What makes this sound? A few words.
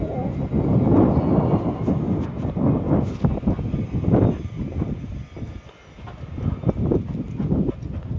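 wind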